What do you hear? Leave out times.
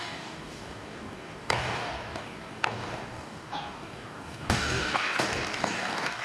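Barbell loaded with rubber bumper plates dropped onto the lifting platform after a clean and jerk.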